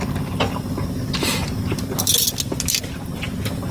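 Metal tongs clicking and scraping against a skillet and a metal plate as food is served: scattered light clicks with a few short scrapes in the middle, over a steady low hum.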